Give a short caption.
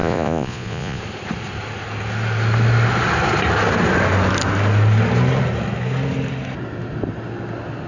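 Jeep Gladiator Mojave pickup driving hard over desert sand, its engine revving up several times.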